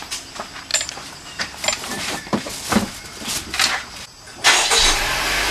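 Irregular clicks, knocks and rustles of gear being handled and packed into an SUV's cargo area beside a plastic cooler and plastic bags. Near the end a louder, steady sound sets in.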